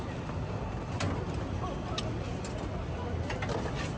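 Two sharp knocks, about a second in and again near the end, as plastic sauce squeeze bottles are set down in their holder on the stall counter, over a steady low background din.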